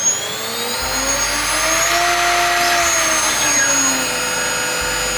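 CNC 6090 router running its skimming program: the spindle's high whine climbs in pitch and then holds steady, while the stepper motors whine up and down in pitch as the gantry moves. A 25 mm cutter skims the top of a firewood log, adding a rushing cutting noise that is loudest about two to three seconds in.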